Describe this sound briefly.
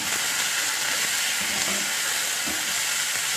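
Fiddlehead fern greens (dhekia) dropped into hot oil in a metal wok start sizzling at once and keep frying with a steady hiss.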